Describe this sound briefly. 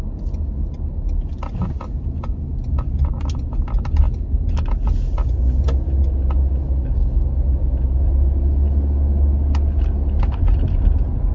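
Steady low rumble of road and engine noise inside a moving car's cabin, with scattered light clicks and rattles now and then.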